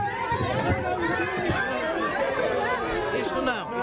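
Several people talking at once, their voices overlapping into a steady chatter with no single speaker standing out.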